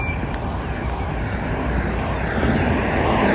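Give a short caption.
A vehicle passes by.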